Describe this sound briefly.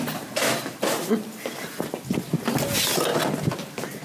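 Hurried footsteps with a clatter of sharp knocks and bangs as people rush out through a classroom door.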